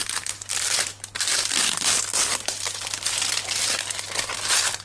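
Plastic wrapping being peeled off a new keyboard, crinkling and crackling irregularly with a few short pauses between pulls.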